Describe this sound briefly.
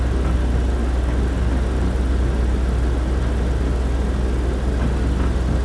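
Steady, unbroken low rumble of a moving train, heard from inside a railway carriage.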